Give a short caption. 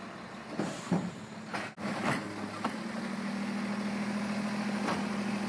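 Automated side-loader garbage truck running, its engine revving up as the hydraulic arm lifts and dumps a wheeled trash cart into the hopper.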